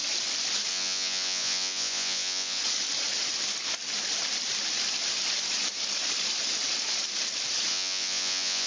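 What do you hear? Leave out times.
Small snowmelt runoff stream splashing down a little cascade under a log, a steady rushing of water.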